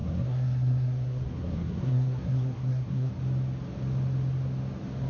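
Cummins QSC 500 marine diesel engines running at speed on a sea trial, a steady low drone mixed with the rush of the churning wake.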